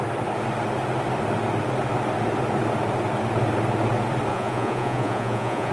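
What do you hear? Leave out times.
A steady mechanical hum and whir of a small running motor, unchanging throughout.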